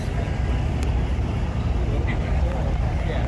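Outdoor crowd ambience: faint, distant voices over a steady low rumble, with a few light clicks.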